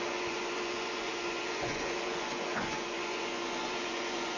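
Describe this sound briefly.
An electric motor running steadily with rushing air and a steady hum, like a vacuum or blower.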